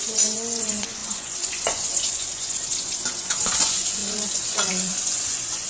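Fish pieces sizzling in hot oil in a steel kadai, a steady hiss. A metal slotted spatula and spoon clink sharply against the pan several times as the pieces are turned and lifted out.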